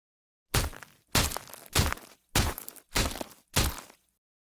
Sound effects > Animals
small raptor or creature like footstep sounds 06012025
custom sounds of raptor footsteps. can be used for small creatures, zombies or aliens.